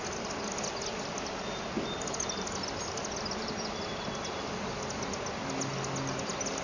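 Honeybees buzzing around an open nuc box as its frames are moved: a steady low hum, with quick high-pitched chirping over it from about one and a half seconds in.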